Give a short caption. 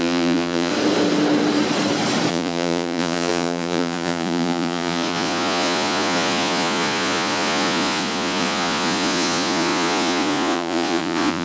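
Tram pulling away close by.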